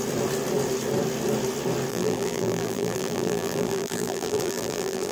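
Tacx Neo 2T direct-drive smart trainer running under a pedalling rider: a steady mechanical hum with a fine buzzing vibration from its simulated dirt-road feel. A sharp click about four seconds in.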